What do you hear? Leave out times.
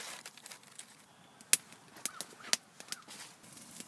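Small wood campfire burning and crackling.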